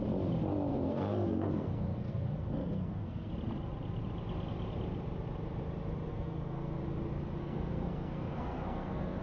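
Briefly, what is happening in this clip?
Vehicle engine running steadily amid city road traffic.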